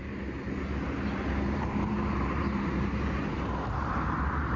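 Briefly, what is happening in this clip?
Road traffic.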